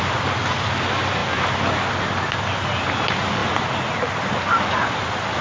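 Beach ambience: a steady hiss of wind and small surf, broken about halfway through by two sharp clicks less than a second apart.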